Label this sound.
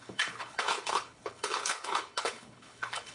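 shot timer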